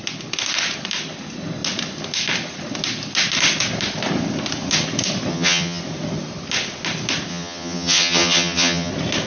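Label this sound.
fire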